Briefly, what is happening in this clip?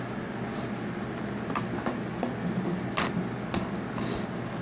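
Plastic shrink-wrap being torn and crinkled off a Blu-ray case.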